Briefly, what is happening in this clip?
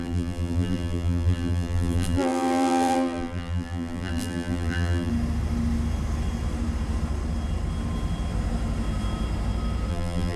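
Diesel freight locomotive's air horn sounding the grade-crossing signal: long, long, short, long.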